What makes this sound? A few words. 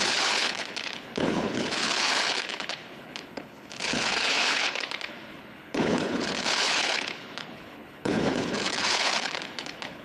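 fireworks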